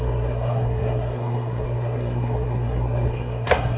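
A steady low hum, with two sharp knocks near the end.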